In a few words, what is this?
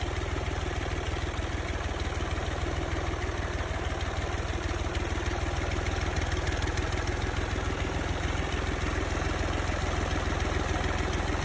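tractor engine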